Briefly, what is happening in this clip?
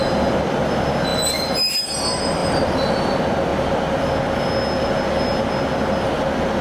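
ScotRail train running on the rails with high-pitched wheel squeal over a steady hum.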